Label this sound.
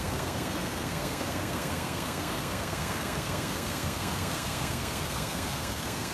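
rapids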